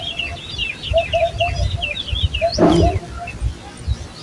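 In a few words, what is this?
birds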